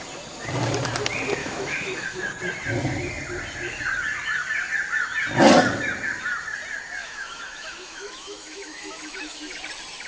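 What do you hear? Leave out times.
A lion feeding on raw meat.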